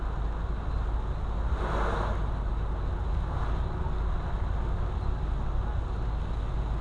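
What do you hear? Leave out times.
Steady low drone of a vehicle driving on a wet highway, heard from inside the cab, with tyre noise on the wet road.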